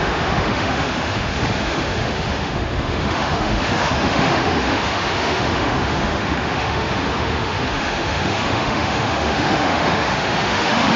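Ocean surf washing onto the beach, with wind buffeting the microphone; the wash swells and eases as the waves come in, loudest shortly before the end.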